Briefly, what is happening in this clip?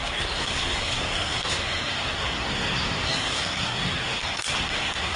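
Small kindling fire crackling faintly as it catches and twigs are laid on, with scattered light ticks and one sharp snap late on.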